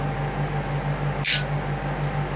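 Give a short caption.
Metal spatulas tapping and scraping on the steel cold plate of a rolled ice cream pan: about eight sharp, irregular clicks.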